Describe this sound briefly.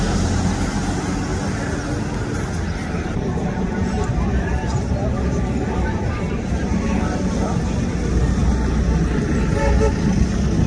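Busy town-street ambience: motor traffic running, with people's voices mixed in, starting abruptly a moment in.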